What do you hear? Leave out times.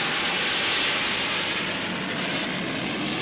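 Jet engines of a formation of six fighter jets flying past, a steady rushing noise with no break.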